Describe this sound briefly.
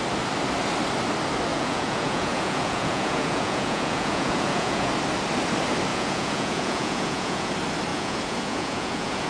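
Atlantic surf breaking and washing over granite rocks in a steady rush.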